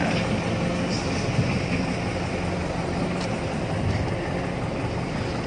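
Case Super L backhoe loader's diesel engine running steadily, heard from the machine.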